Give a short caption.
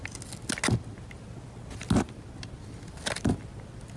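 Snap-off utility knife cutting into a bar of soap.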